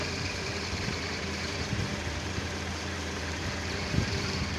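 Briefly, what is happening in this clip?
Daewoo wheeled excavator's diesel engine running steadily as it digs and dumps sand, with a few louder knocks and scrapes from the bucket working the sand.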